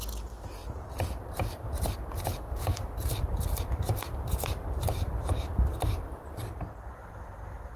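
Kitchen knife slicing garlic cloves on a wooden cutting board: a run of crisp cuts, each ending in a tap of the blade on the board, about two a second, stopping about seven seconds in.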